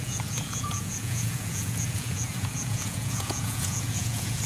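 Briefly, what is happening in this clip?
A metal spoon clinks a few times against a ceramic bowl as a mixture is stirred. Under it runs a steady low hum, with a rapid run of short, high chirps.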